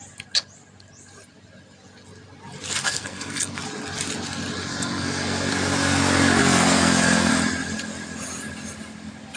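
A motor vehicle driving past: engine and tyre noise rise gradually, peak about six and a half seconds in, then fade away.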